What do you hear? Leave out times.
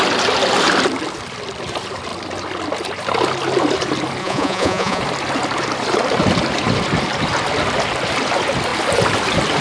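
Steady rushing, trickling water against the hull of a moving canoe.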